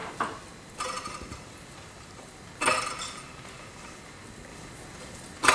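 A handful of sudden clinking strikes on small hard objects, each ringing on briefly, played as live sound accompaniment to a silent film. The loudest strike comes near the end and another about three seconds in.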